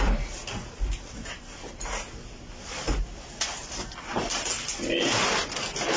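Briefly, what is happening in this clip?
Handling noise from gaming chair parts being fitted by hand: scattered light knocks and clicks.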